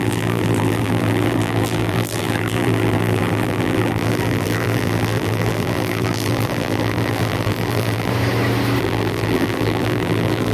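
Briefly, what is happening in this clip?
A slaughtered chicken thrashing head-down in a metal killing cone.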